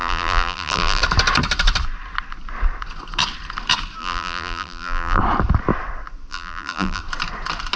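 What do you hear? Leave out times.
Paintball fire.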